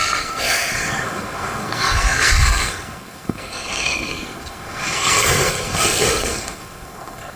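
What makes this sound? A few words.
marker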